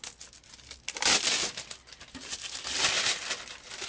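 Clear plastic packaging crinkling and crackling as it is cut open and pulled off a dartboard, in loud bursts about a second in and again around three seconds in.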